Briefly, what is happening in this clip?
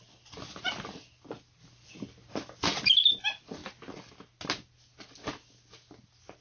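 Capuchin monkey rummaging in a shiny plastic gift bag: crinkling and rustling of the bag throughout.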